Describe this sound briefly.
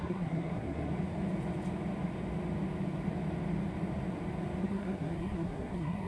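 Airliner cabin noise while taxiing: a steady low rumble of the jet engines at taxi power and the wheels rolling on the taxiway, with a faint steady whine above it.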